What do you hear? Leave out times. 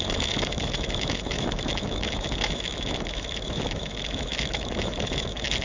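Wind buffeting the microphone of a camera moving at racing speed behind a cyclist, a heavy, steady rumble with road and tyre noise, and a thin steady high whine throughout.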